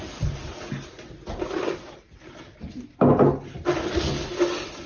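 Brown crinkle-cut paper shred packing filler rustling and crunching as hands dig through it and lift a large handful out of the box, with one sudden louder crunch a little past three seconds in.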